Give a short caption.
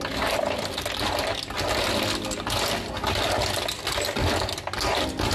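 Mussel and clam shells clattering against a pan as they are stirred, a run of hard, irregular clicks and clacks.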